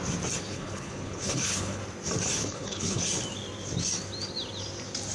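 Kitchen knife slicing grilled pork neck on a wooden chopping board: a short cut-and-tap on the board about once a second.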